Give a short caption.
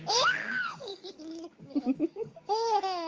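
Baby laughing hard: several long fits of rapid, rising and falling giggles, with short breaks between them.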